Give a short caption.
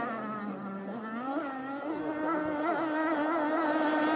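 Radio-controlled racing boat's motor at speed, its note rising and falling repeatedly as the throttle is worked through the turns.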